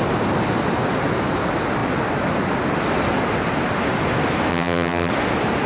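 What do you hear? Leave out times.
Ocean surf breaking and washing steadily on a beach, with wind noise on the microphone.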